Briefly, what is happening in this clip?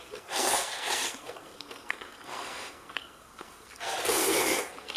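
Two people eating Shin Ramyun noodles, close-miked.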